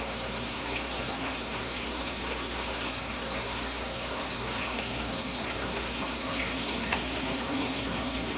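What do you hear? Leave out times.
Aquarium filter and air bubbles churning the water surface, a steady bubbling and splashing with a low steady hum underneath.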